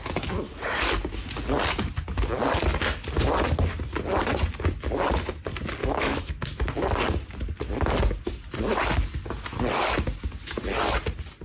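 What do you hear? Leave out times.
A cat playing on a tatami mat: repeated quick scraping and rustling strokes on the woven rush.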